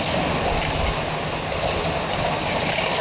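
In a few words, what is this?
wind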